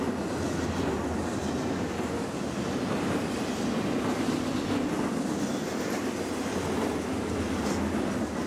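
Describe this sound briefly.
Double-stack intermodal container train passing close by: steel wheels rolling on the rails with a steady rumble and repeated clickety-clack as the well cars' trucks go over the track.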